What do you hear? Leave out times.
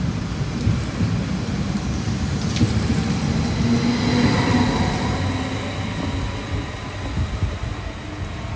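A train passing.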